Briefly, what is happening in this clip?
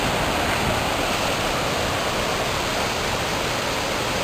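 Waterfall in flood: a heavy torrent of floodwater pouring over the falls and churning in the pool below, a loud, steady rush of water.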